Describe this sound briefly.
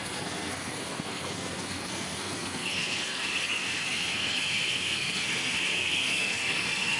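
MIG welding arcs of an automatic rotary welding machine burning steadily on a turning steel shaft.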